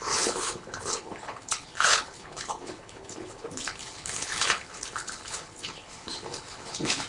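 Biting into and chewing a giant crunchy fried taco shell: irregular crisp crunches between quieter chewing, the sharpest a little over one and a half seconds in.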